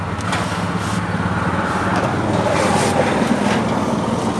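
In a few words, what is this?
vehicle engine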